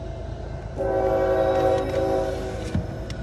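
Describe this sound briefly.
Norfolk Southern diesel locomotive's air horn sounding a chord in seven blasts for a grade crossing, the later blasts longer and louder as the train approaches.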